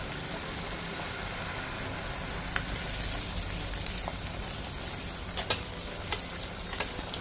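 Potato-masala puri deep-frying in smoking-hot oil in a steel kadai, sizzling steadily just after being dropped in, with a few sharp ticks and pops in the second half.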